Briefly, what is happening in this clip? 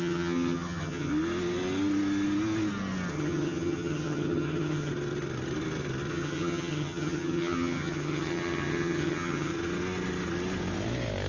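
Quad bike (ATV) engine running under way, its revs rising and falling over and over as the rider works the throttle on a rough dirt trail.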